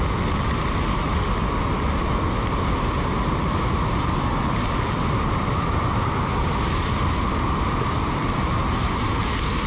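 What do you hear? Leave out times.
Steady, loud rush of Bridal Veil Falls at close range, with its spray and wind buffeting the microphone.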